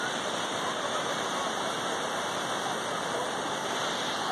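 Steady rushing of a shallow mountain stream flowing over a rocky bed.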